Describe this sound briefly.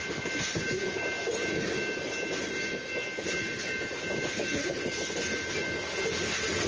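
Freight train of tank cars rolling past close by: steady rumble and rapid clatter of steel wheels over the rail joints.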